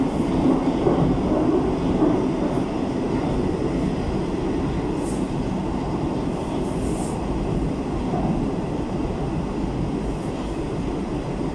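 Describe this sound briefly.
Moscow Metro 81-760/761 train running at speed between stations, heard from inside the passenger car: a steady rumble of wheels and running gear, with a few faint clicks.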